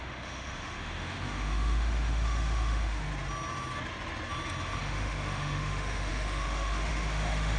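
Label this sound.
garbage truck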